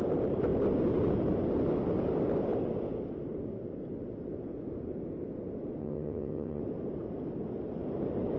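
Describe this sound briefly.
Ocean surf breaking and washing up the sand, with wind on the microphone.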